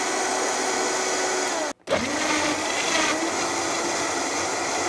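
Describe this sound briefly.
Vita-Mix blender running at high speed, puréeing chunks of watermelon and honeydew with no added liquid; its motor whine holds at a steady pitch after being turned up from low.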